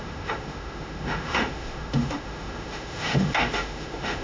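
A handful of short knocks and scuffs from a person moving about in front of a chalkboard: footsteps and items handled at the board ledge. The loudest knock comes about three and a half seconds in.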